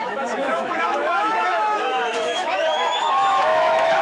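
A crowd of people talking loudly over one another, with a few voices raised above the rest.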